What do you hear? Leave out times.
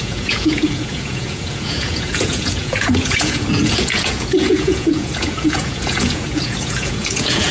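Kitchen faucet running steadily into a bowl of water in the sink, with a Timneh African grey parrot bathing.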